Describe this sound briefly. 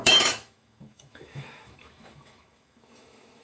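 Metal spoon knocking against a dish: a few light taps.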